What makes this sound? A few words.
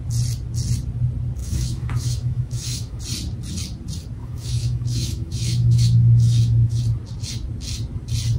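safety razor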